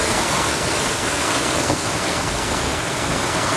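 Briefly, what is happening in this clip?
Ocean surf breaking and washing over rocks, a continuous loud rush that swells and eases slowly with the waves.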